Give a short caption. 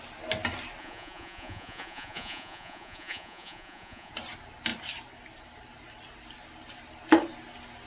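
Black spatula stirring pork pieces in a nonstick wok: irregular scrapes and knocks of the spatula against the pan, over a faint hiss of the meat frying.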